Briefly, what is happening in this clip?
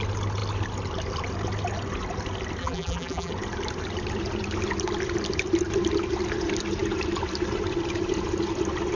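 Water trickling and flowing over stones, a steady splashing rush that swells and eases.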